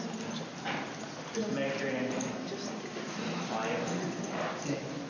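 A faint, distant voice calling a few short words in separate bursts, a handler directing a dog around an agility course.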